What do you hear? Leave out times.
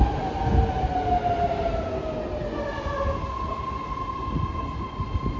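Ride noise inside a moving BART Legacy Fleet car: the steady rumble of the running train.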